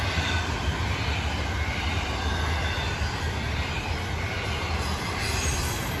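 Cars of an intermodal freight train, carrying trailers and stacked containers, rolling past close by: a steady, heavy rumble of steel wheels on the rails.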